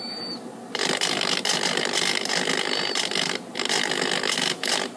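RC jet boat's steering servo working the nozzle's steering linkage: a rattling gear noise that starts about a second in and runs in two spells, with a short break about three and a half seconds in.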